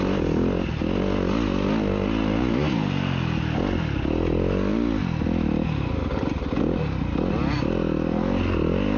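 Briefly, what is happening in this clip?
Yamaha YZ250F single-cylinder four-stroke dirt-bike engine being ridden, heard up close from the bike itself, its pitch rising and falling again and again as the throttle is opened and closed through the trail. Light clattering from the chassis over bumps comes and goes.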